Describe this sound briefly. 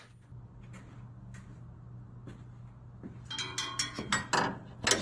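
Metal clinks and knocks as a starter motor is worked up into place against the engine and steering rack and seated by hand.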